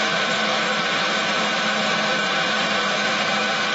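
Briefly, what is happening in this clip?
Quorn tool and cutter grinder running steadily with a constant hum, its wheel grinding relief on the flutes of a tap as the work is worked back and forth against it.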